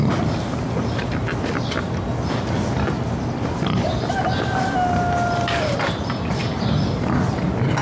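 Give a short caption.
Domestic pig grunting faintly, with scattered soft rustles and steps on hay.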